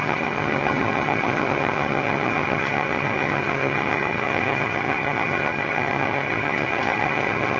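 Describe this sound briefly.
Metal lathe running steadily while a knurling wheel rolls a knurl into a small spinning steel knob blank. The motor and gearing give a constant high whine.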